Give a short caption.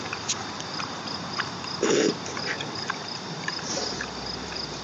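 An American Guinea Hog eating ice cream out of a cardboard box: faint chewing and smacking clicks.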